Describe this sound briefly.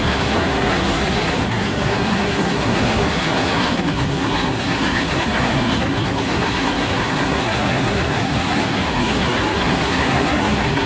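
A mixed freight train's cars rolling past steadily.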